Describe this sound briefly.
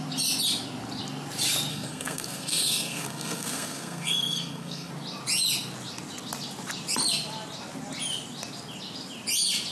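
Moluccan cockatoo biting and chewing a red chilli pepper held in its foot.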